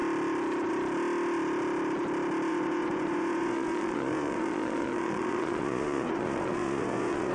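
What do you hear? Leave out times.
A 440cc dirt bike's engine running loud and close to the mic while riding a trail, its note rising and falling with the throttle.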